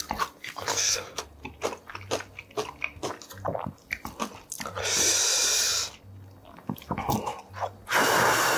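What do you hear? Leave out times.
Close-miked chewing and crunching of fresh napa-cabbage kimchi and boiled pork: a dense run of wet crunches and mouth clicks.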